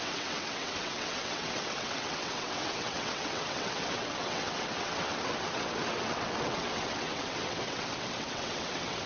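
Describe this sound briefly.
Probiy waterfall on the Prut River: whitewater rushing steadily over rock ledges in an even, unbroken rush of noise.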